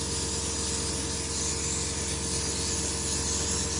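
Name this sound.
hiss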